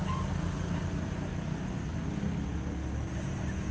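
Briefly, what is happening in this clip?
Steady, high-pitched drone of an insect chorus.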